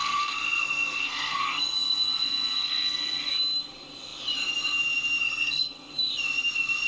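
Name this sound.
lathe cutting tool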